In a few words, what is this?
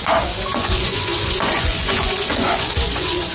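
frying onion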